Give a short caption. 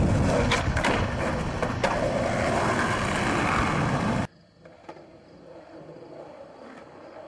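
Skateboard wheels rolling on asphalt, with the sharp clacks of the board being popped and landed during tricks, loud.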